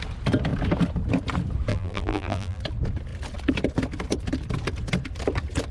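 Freshly landed queenfish flapping on the boat's chequer-plate deck: rapid, irregular slaps and taps, over a steady low rumble.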